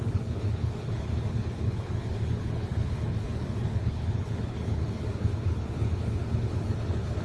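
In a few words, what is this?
aircraft engine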